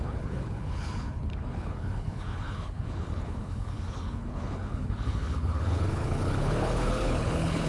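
Sport motorcycle's engine running as the bike turns and rides off, with wind and road noise on the helmet microphone. The engine's pitch climbs about two-thirds of the way in as it accelerates.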